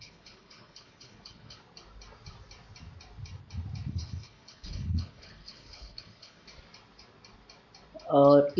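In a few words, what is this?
ticking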